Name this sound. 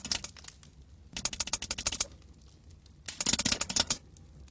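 sound effect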